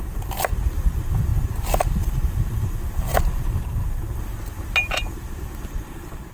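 Large kitchen knife chopping through limes onto a wooden chopping board: three sharp chops about a second and a half apart, then two quick knocks with a short ring about five seconds in.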